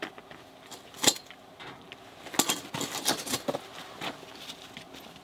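Camping gear being handled: a run of irregular small clicks, taps and knocks, the loudest knock about a second in.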